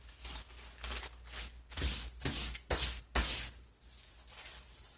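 Sheets of thin deli paper wet with spray ink rustling as they are flipped and pressed onto newsprint to blot off the wet ink. A quick run of short rustles, loudest in the middle, dies away after about four seconds.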